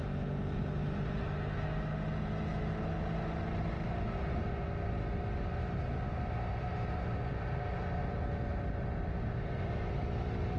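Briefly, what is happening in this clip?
Honda CMX 500 Rebel's parallel-twin engine running under way on the road, steady and loud.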